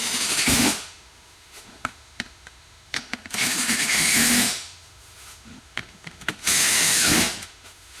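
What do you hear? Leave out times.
Cordless DeWalt impact driver hammering quarter-20 bolts down into a seat's metal hinge rail.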